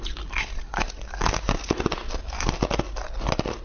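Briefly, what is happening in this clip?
Hard ice being bitten and chewed, close-miked.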